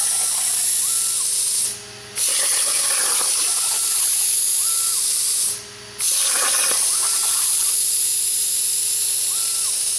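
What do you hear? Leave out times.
Hypertherm plasma cutter hissing steadily as its arc cuts through steel plate on a CNC table.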